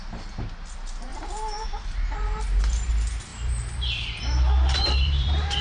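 Backyard hens clucking in short calls, over a low rumble that grows louder about halfway through, with a few sharp clicks.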